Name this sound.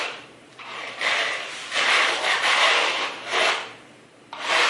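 floor scraper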